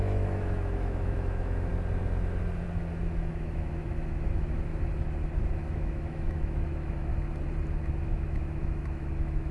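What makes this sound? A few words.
scooter engine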